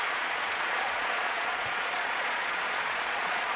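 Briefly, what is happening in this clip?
Large theatre audience applauding, a dense, steady clapping that holds at one level throughout.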